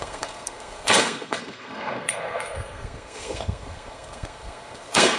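Two rifle shots from an SKS Type 56 semi-automatic carbine in 7.62×39mm, about four seconds apart, each a sharp crack with a short echoing tail, fired during a test-firing.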